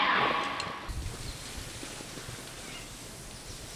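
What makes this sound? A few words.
pig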